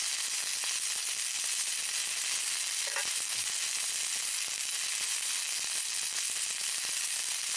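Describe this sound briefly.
Fillet steak sizzling steadily in a frying pan set on campfire coals.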